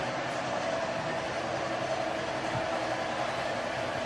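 Household refrigerator running: a steady mechanical hum with a held whining tone.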